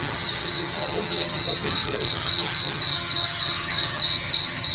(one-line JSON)
{"title": "199縣道199號, Mudan Township, Pingtung County - At the corner of the junction", "date": "2018-04-02 18:56:00", "description": "At the corner of the junction, Insect noise, traffic sound, Frog croak, Beside the Aboriginal restaurant, Dog barking\nBinaural recordings, Sony PCM D100+ Soundman OKM II", "latitude": "22.18", "longitude": "120.85", "altitude": "281", "timezone": "Asia/Taipei"}